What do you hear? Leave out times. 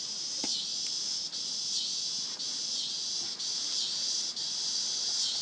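Outdoor insect chorus.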